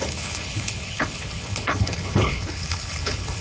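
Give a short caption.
Fish and meat grilling over a charcoal fire, sizzling and crackling with scattered sharp pops from the coals.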